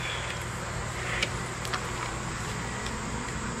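A steel ball-bearing drawer glide rail being slid open by hand: a faint metal sliding sound with a few light clicks about one and a half to two seconds in.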